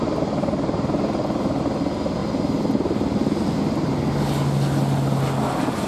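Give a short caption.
Dornier 228-212's twin Garrett TPE331 turboprops at take-off power as the aircraft accelerates down the runway and lifts off.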